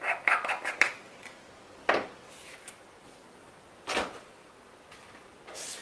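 Paper and card being handled on a craft mat: a quick run of rustles and light clicks as the card panel is picked up, then two short brushing strokes and a soft rustle later on.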